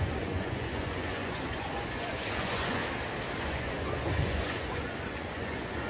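Muddy floodwater rushing in a torrent down a street, a steady loud rush of water. Wind buffets the microphone a few times, hardest about four seconds in.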